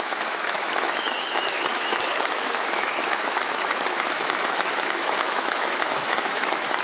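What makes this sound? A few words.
audience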